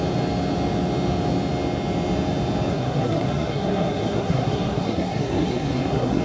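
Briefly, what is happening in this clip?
Airliner cabin noise during the climb after takeoff: the engines and airflow make a steady drone with several constant humming tones.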